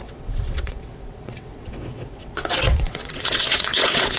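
A foil wrapper of a Prizm basketball card pack being torn open and crinkled by hand. It starts about halfway in and grows loudest near the end, after a quieter stretch with a few faint clicks of cards being handled.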